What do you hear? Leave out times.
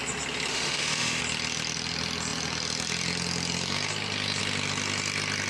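Antique Farmall tractor engine running at a steady speed with the pulling sled hitched.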